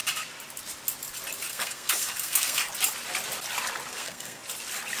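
Red plastic scoop dumping powder into water in a large stainless steel basin and stirring it, with repeated splashing and sloshing.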